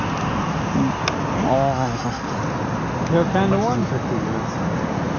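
Steady jet noise from a Boeing 787 Dreamliner's two turbofan engines as it approaches on final, with low voices talking briefly in the middle.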